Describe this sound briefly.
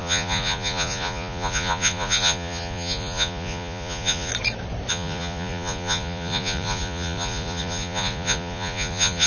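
A metal utensil stirring a thick coffee and egg-yolk mixture in a small glass jar, with rapid clinks and scrapes against the glass.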